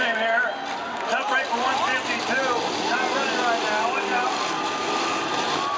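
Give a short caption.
Motorhome engines running in a demolition derby, under an announcer's voice over the loudspeakers.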